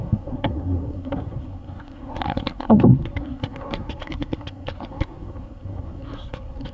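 Crackling and rustling of gloved hands pulling at a nylon gill net on a plastic sheet, many small clicks, with one loud thump about two and a half seconds in.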